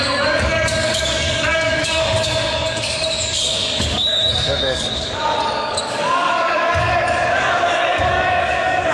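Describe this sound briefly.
Sounds of a basketball game in a large indoor hall: a basketball bouncing on the court and players' voices calling out.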